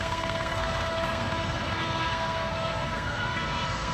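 Ultrasport 496 light helicopter in flight, its engine and rotor giving a steady drone with several steady whining tones over it.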